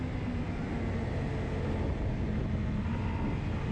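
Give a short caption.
Motorcycle engine heard from on board at speed, its pitch climbing and dropping back in several runs as the bike accelerates hard through the gears and shifts, over a steady rush of wind.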